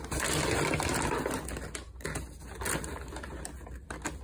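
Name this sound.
paper bag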